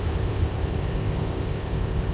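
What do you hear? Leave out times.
Hankyu electric train standing at the platform with its doors open: a steady low rumble from the stopped train.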